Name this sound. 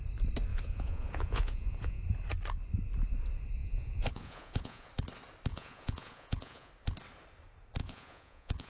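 pistol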